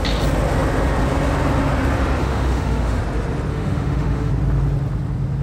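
Lifted Jeep CJ7's 5.3 LS V8 running steadily on the move, with heavy tyre and road noise from large off-road tyres on a dirt road. It starts suddenly just after the start and cuts off abruptly just before the end.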